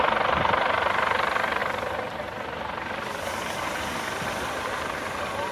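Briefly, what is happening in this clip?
Coast Guard MH-65 Dolphin helicopter hovering low over the water.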